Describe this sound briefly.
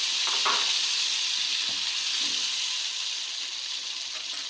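Tomato and onion paste sizzling as it hits hot oil in a karahi, with the chicken frying in it. A spatula stirs it in, knocking against the pan a few times.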